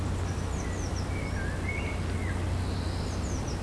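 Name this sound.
birds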